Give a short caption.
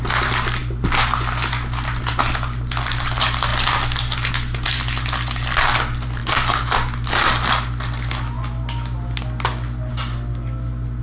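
Trading card pack wrappers crinkling and tearing as Bowman Draft baseball card packs are opened, with irregular clicks and rustles of cards being handled. A steady low hum runs underneath.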